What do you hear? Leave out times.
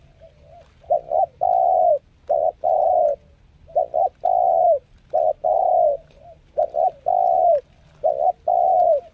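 Spotted dove (tekukur) cooing over and over: a long series of low coos in short runs with brief pauses between them.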